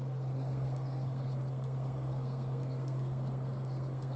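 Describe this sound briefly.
A steady low hum that does not change in pitch or loudness, over a faint background hiss.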